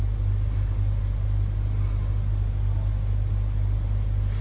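A steady low hum or rumble with a faint hiss over it, unchanging throughout.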